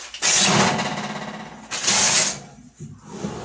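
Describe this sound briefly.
Gas range oven door opened, a foil-covered baking pan slid onto the rack and the door shut: three separate clattering, scraping noises.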